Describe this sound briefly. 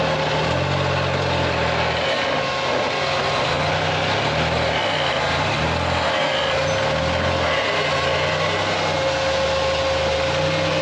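Rock-crawling buggy's engine under load, revving up and down in repeated pulses as it crawls over rock ledges, with a steady whine alongside.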